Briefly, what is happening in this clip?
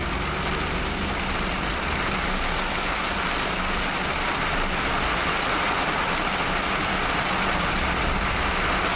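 Car driving on a wet road in heavy rain.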